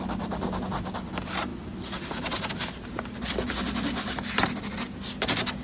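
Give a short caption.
A crayon scratching over sketchbook paper in runs of quick shading strokes, with short pauses between them. A faint steady low hum runs underneath.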